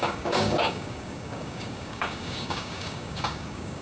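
Sharp CRT television switched on: a sharp click of the power switch about half a second in, with a second short knock right after it as the degaussing coil fires at switch-on. A few faint ticks follow.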